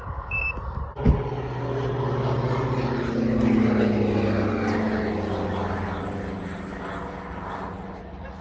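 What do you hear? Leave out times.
Gusty wind rumbling on the microphone.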